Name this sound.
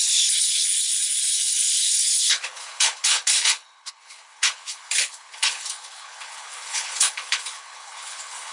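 welding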